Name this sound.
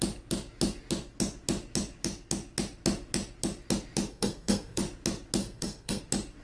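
hammer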